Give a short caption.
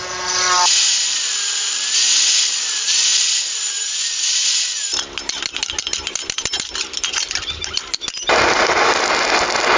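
A run of short metalworking sounds on a motorcycle brake disc: a power tool cutting the steel with a steady high hiss.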